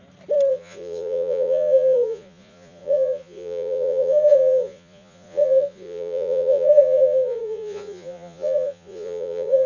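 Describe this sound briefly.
Barbary dove (ringneck dove) cooing over and over.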